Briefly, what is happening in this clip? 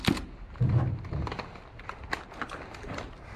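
Airsoft rifle firing single shots.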